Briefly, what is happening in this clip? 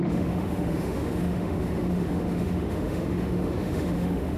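Metro train pulling out of an underground station: its electric traction motors whine, rising in pitch as it gathers speed, over a loud rumble of wheels on rail.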